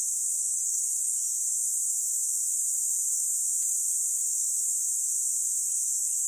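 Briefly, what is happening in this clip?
Steady, loud, high-pitched drone of forest insects.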